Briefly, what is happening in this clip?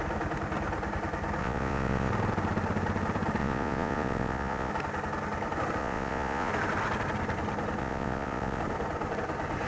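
Car's engine and road noise heard from inside the cabin while driving, recorded very loud.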